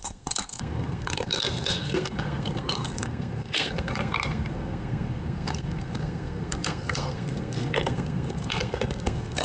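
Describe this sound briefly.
Close-miked biting and chewing of rock candy: sharp, irregular crunches as hard sugar crystals are bitten off the stick and ground between the teeth.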